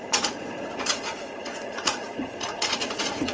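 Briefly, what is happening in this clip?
Scattered light clicks and taps of black plastic toy wheels and small steel parts being handled and fitted onto the axles of a pressed-steel Tonka truck frame, over a faint steady hum.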